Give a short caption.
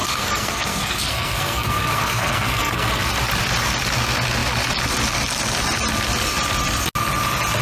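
LEGO Powered Up green cargo train running on plastic track.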